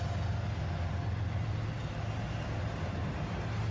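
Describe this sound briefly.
Diesel locomotive engine sound with a steady low hum.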